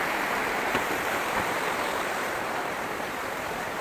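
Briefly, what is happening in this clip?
Steady rush of fast-flowing mountain water from the river and a torrent over rubble.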